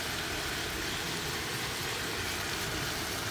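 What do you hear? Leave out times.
Beef bulgogi and sliced onions sizzling steadily on a hot round griddle pan as they are stirred with chopsticks, with a low steady rumble underneath.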